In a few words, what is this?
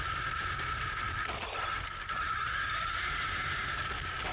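RC car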